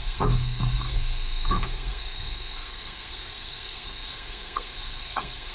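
A few scattered taps and knocks as a seasoning shaker is shaken and handled over fish fillets in a plastic tray, with a steady high insect drone underneath.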